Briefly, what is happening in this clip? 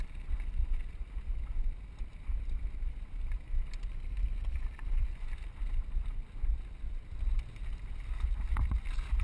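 Helmet-cam recording of a mountain bike riding a gravel cross-country track: wind rumbling on the microphone over the rolling noise of the tyres on loose stones and dirt, with a few sharp knocks from the bike over bumps.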